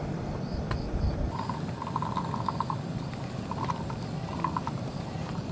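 Insects chirping in short, rapidly pulsed trills, faint, with a couple of sharp clicks.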